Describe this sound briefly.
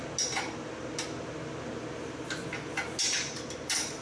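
Hand wrench clinking against bolts and the steel tube frame of a race car as the bumper is bolted up snug: irregular clusters of sharp metallic clicks over a steady hum.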